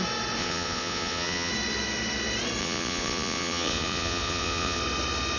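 The 2001 Haas VF3's spindle on its vector drive, running with a whine that steps up in pitch four times, about every second and a quarter, as the spindle speed is raised in stages.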